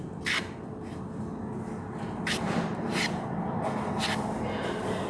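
Hands dredging chicken pieces in flour in a metal basin: soft rustling and rubbing of the powdery coating, with a few short scuffs as the fingers press and turn the pieces.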